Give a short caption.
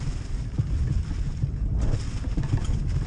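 Brodie Libido freeride mountain bike rolling fast down a leaf-covered dirt trail, its tyres running over leaves, rocks and roots, and the bike knocking and rattling many times at irregular intervals. A steady low rumble sits under it all.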